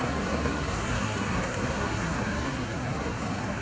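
Steady street noise of city buses, with a bus engine running close by. It starts abruptly and stays even throughout.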